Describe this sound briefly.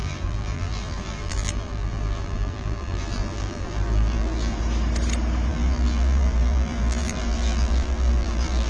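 Diesel locomotive engine running under load while hauling a train.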